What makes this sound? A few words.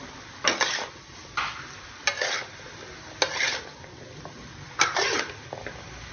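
stir-frying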